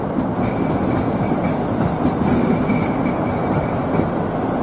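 A train approaching on the rails with a steady rumble, and a faint high-pitched whine that comes in about half a second in and fades a couple of seconds later.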